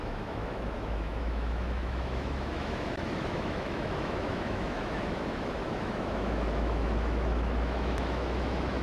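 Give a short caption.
Surf washing on the beach, a steady rush of wave noise.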